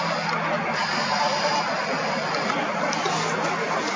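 Steady, faint outdoor background noise with a low hum and no distinct events: the ambient sound of an evening outdoors, plausibly distant city traffic.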